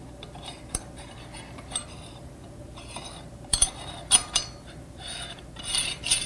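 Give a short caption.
Steel parts of an IMS bearing removal and installation tool clinking and scraping together as they are fitted by hand: scattered light clicks.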